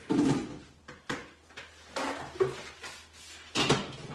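Kitchen handling noises: a few separate knocks and clunks, then denser clattering and rustling from about three and a half seconds in.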